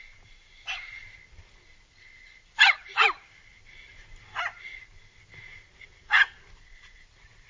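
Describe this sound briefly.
Small dog barking at a passing rider.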